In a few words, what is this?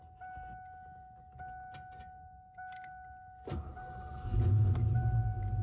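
car engine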